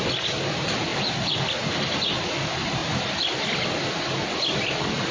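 Short, high bird chirps scattered a few times over a steady outdoor background hiss.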